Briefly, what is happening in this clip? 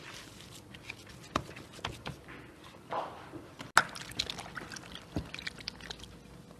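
Kitchen work: scattered, irregular clicks and light knocks of utensils and dishes being handled.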